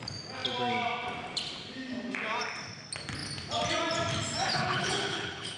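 Live sound of an indoor basketball game, echoing in a gym: players shouting, the ball bouncing on the hardwood court, and sneakers squeaking.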